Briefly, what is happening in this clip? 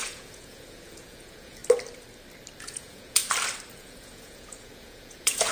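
Small latex water balloons being popped one after another with a pin.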